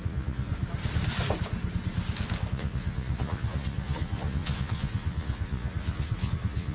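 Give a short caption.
A boat's small engine idling with an even, rapid pulse.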